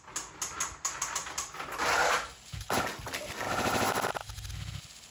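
Rapid plastic clicking from a toy monster-truck drop-track playset as a die-cast monster truck is sent down it, then a sudden louder clatter about three seconds in.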